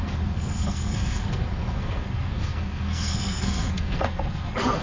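Fishing boat's engine running steadily, a low hum, with short high hissing spells about every two and a half seconds.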